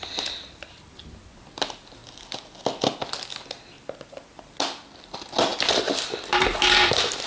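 Tape-sealed cardboard mailing box being cut with scissors and torn open: sparse snips and clicks at first, then denser crinkling and tearing from about halfway, loudest near the end.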